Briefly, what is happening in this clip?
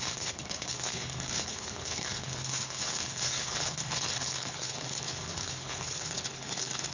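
Wire-feed welder arc crackling and sputtering steadily with a constant stream of small pops as a bead is laid, throwing a lot of spatter.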